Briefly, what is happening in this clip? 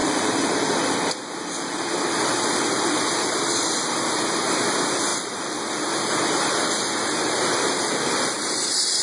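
Aloe vera washing and brushing machine running: a steady rush of water spraying from nozzles over the rotating brush rollers, dipping briefly a few times.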